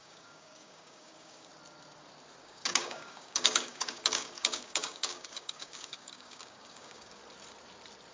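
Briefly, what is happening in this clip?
Level-crossing barrier booms coming down onto their rests.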